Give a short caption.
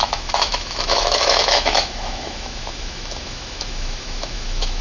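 Paper scissors snipping through a sheet of skateboard grip tape, trimming the screw-hole notches deeper, in a scattering of short cuts and clicks.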